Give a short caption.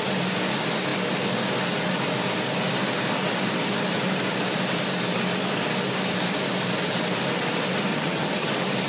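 Compressed-air spray gun hissing steadily as it sprays a spray-on chrome coating, with a faint low hum under it.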